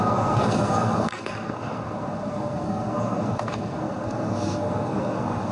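A pitched baseball popping sharply into a catcher's mitt about a second in, then a lighter smack of the returned ball landing in the pitcher's glove a couple of seconds later, over a steady mechanical hum.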